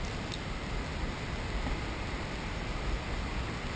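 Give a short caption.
Steady rushing background noise with no clear pitch, heaviest in the low end.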